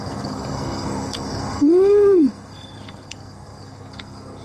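A woman's closed-mouth 'mmm' of enjoyment while eating, about one and a half seconds in, its pitch rising and then falling. Crickets chirp steadily in the background.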